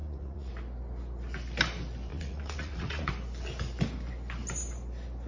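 Scattered light knocks and taps of a cat's paws landing and skidding on a hardwood floor as it pounces, over a steady low hum; the sharpest knocks come about one and a half and three and a half seconds in.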